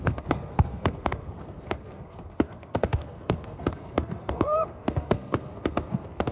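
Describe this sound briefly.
Aerial fireworks bursting in quick succession: a dense, continuous run of bangs and crackles from the display.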